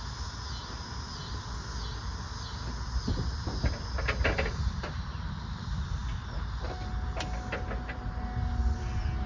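Starter cranking the 7.3 Power Stroke V8 diesel of a 1999 Ford F250 Super Duty that has sat for years, a steady low rumble with a few sharp clicks about halfway through.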